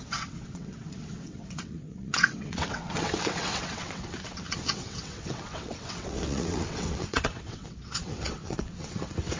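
Scattered light knocks, clicks and rustling from things being handled at close range, with one sharper click about two and a half seconds in.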